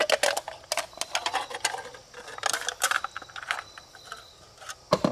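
Torn soda cans clinking and rattling against each other as they are rummaged through inside a shot-up cardboard 12-pack box, with two heavier knocks near the end.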